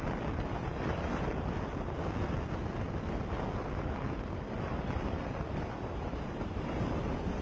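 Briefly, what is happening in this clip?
Steady wind noise buffeting the microphone of a camera on a moving motorcycle at riding speed, with the motorcycle's running and road noise underneath.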